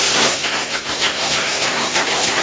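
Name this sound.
hair sponge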